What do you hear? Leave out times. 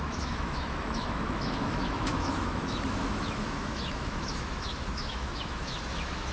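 Steady city street traffic: car engines and tyres on the road.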